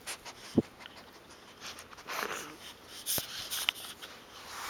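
Pug sniffing and breathing noisily right at the microphone, in short, irregular breathy bursts with a couple of small clicks.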